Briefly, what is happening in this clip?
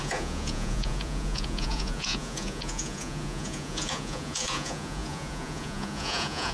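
Small, irregular metallic clicks of a multi-prong transfer tool (decker) against the latch needles of a Brother KH260 knitting machine as loops are hung onto the needles.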